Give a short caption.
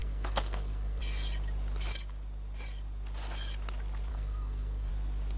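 A knife working thin bamboo strips, splitting and shaving them.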